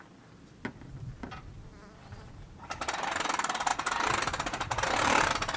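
Motorhome's electric awning motor running as the awning moves, a dense, rapidly pulsing buzz that starts about three seconds in, after a couple of light clicks.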